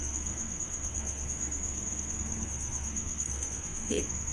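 A cricket chirping steadily in the background, a high, rapidly pulsing trill, over a low hum. A brief faint knock comes about four seconds in.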